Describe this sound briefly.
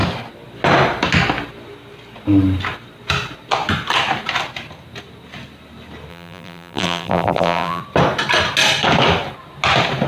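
Metal spoons knocking and scraping against plastic containers while mashed sweet potato is mixed with sugar and margarine: irregular clattering knocks in short clusters with pauses between them.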